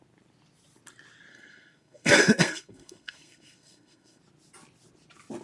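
A single loud cough, a short double burst about two seconds in, with a smaller one near the end, over a cat's faint steady purring.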